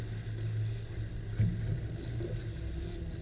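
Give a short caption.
Twin Suzuki 200 outboard motors idling in a steady low hum, with wind and water noise over it and a few sharp knocks on the boat.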